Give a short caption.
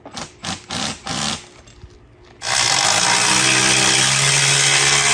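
Power drill.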